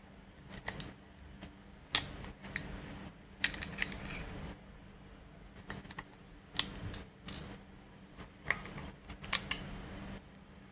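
Hands handling a Keihin FCR carburetor and its small parts on a shop towel: irregular light clicks, taps and scrapes of metal parts and hoses, with a short rustling stretch about three and a half seconds in and a sharper click about nine and a half seconds in.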